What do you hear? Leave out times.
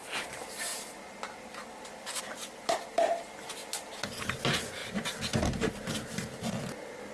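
Handling noise of plastic and chrome bath waste parts being fitted by hand: a scatter of sharp clicks and knocks with rubbing and rustling between them.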